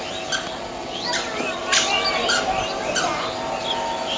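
Birds chirping in short, quick sweeping calls, busiest in the middle, over a faint steady hum.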